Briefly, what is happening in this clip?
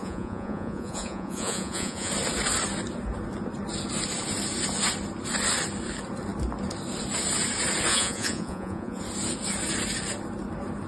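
A small blade scraping and cutting through a scored block of hard soap.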